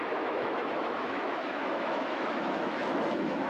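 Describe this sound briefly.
Jet engine noise from a pair of military jets flying a close formation display overhead: a steady, even rush.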